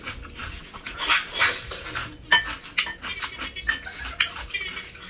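Close-up eating sounds: chewing and wet mouth noises, with chopsticks clicking against the bowls.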